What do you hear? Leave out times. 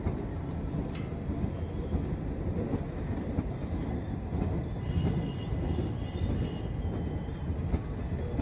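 Indian Railways passenger train of blue coaches rolling past close by: a steady rumble of wheels on rail, broken by repeated clacks as the wheels cross rail joints.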